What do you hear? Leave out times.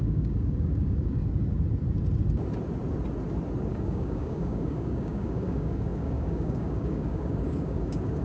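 Airliner cabin noise in flight: a steady, loud, low rumble.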